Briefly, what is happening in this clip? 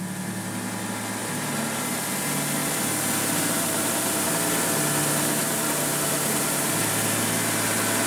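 Stationary edge belt sander and dust extraction running while a clamped block of wood samples is sanded against the belt. A steady noise with several steady whines.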